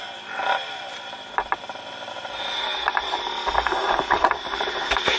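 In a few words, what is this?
motorbike engine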